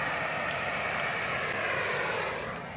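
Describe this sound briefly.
Hose-fed propane weed-burner torch running at full flame against the weeds.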